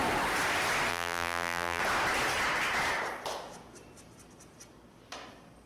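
Audience applauding. The applause dies away about three seconds in to a few last scattered claps, followed by one sharp click.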